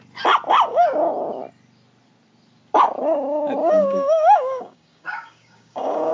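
Chihuahua howling in a run of short yips and pitch-wavering howls. The longest howl starts about two and a half seconds in and lasts nearly two seconds, its pitch wobbling up and down, with another howl near the end.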